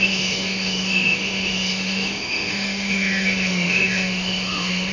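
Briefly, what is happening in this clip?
Dremel 4000 rotary tool with a bullet-shaped grinding bit running at high speed, grinding down a rooster's hard spur to round off the clipped edge. It is a steady motor hum with a high whine that wavers in pitch as the bit bears on the spur.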